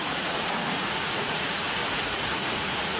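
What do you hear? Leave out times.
Ustunkarli tandem vertical log bandsaw and hydraulic log carriage running loud and steady as a log is fed through the saw.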